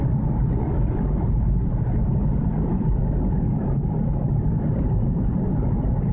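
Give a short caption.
Steady engine and tyre noise heard from inside a car cruising along an asphalt highway.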